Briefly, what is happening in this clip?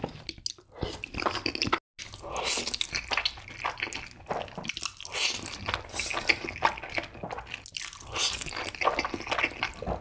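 A person eating close to the microphone: wet chewing, lip smacking and slurping of noodles, with soft bites.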